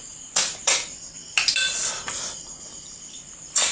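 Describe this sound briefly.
Close-miked eating sounds of a man chewing mouthfuls of rice and curry eaten by hand: wet smacks and sharp mouth clicks come at irregular intervals, a few of them loud.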